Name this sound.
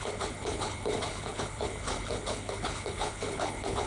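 grass applicator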